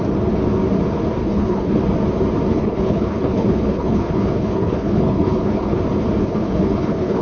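Steady low hum and hiss of background room noise, unchanging throughout, with no distinct events.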